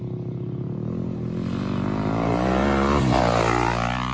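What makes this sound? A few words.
dirt bike engine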